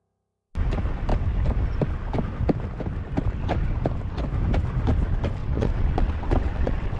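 A horse's hooves striking a stony gravel track, a steady run of crisp regular hoofbeats, over a low rumble of wind on the microphone. The sound cuts in abruptly about half a second in, after near silence.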